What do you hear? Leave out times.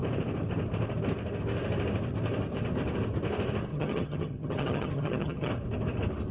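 Big Thunder Mountain mine-train roller coaster running fast along its track, a steady rumble with rapid clattering from the wheels on the rails.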